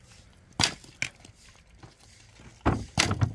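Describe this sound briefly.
Dry wooden sticks being snapped by hand and underfoot.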